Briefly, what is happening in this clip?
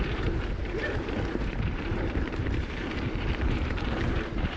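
Wind buffeting the camera microphone during a fast mountain bike descent, mixed with tyres rolling over a dirt trail: a steady rushing noise, heaviest in the low end.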